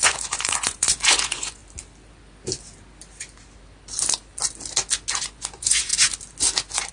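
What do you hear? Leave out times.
Fingers tearing and peeling a foil-lined printed wrapper off a lollipop and crinkling the clear cellophane beneath it. A few faint clicks come first.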